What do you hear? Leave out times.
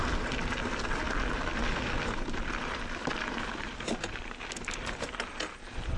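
Mountain bike riding heard through an action-camera microphone: wind rushes over the microphone, with tyre and trail noise and irregular low thumps from bumps and wind buffeting. There are a few sharp clicks and rattles from the bike.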